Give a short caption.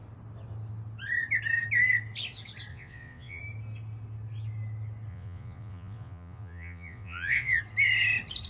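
European robin singing.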